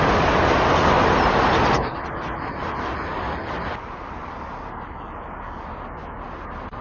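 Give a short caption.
Boeing 747-8i jet engines (General Electric GEnx-2B) running loud and steady.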